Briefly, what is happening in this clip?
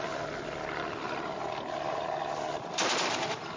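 Boat engines running steadily at sea.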